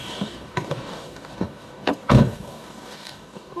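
Car door shut with a single loud thud about two seconds in, after a few lighter clicks and knocks as someone climbs into the driver's seat.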